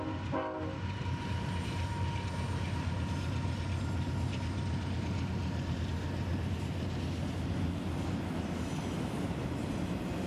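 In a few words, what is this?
freight train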